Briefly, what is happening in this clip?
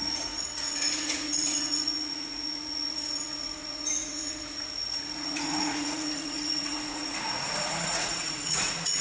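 Induction annealing line running: a steady hum and a steady high-pitched whine, with irregular metallic clanks and clicks as steel link rods are loaded into the conveyor fixtures.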